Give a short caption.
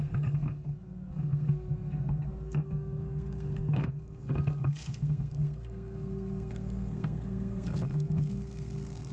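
Excavator engine running steadily while the machine digs, with many irregular knocks, clanks and crunches from the bucket working the ground.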